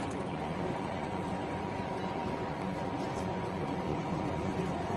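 Waste-cable pre-shredder line running, its belt conveyor carrying cables in: a steady, dense machine noise with a few light ticks.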